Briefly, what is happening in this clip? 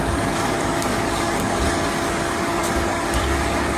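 Electric forge blower running steadily with a constant hum, forcing air into a charcoal fire that rushes under the draught.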